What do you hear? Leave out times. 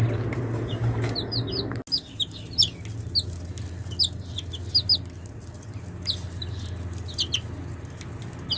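Baby chicks peeping: short, high, falling peeps, often in quick pairs, repeated throughout.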